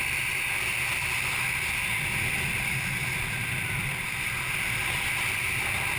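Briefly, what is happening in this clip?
Steady rush of airflow over an action camera's microphone under an open parachute canopy.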